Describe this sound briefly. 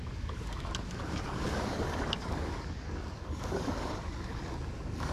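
Wind buffeting the microphone over small waves washing onto a sandy beach.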